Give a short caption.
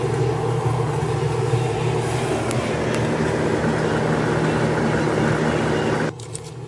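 A steady low mechanical hum with scattered clicks and light scrapes of hand tools.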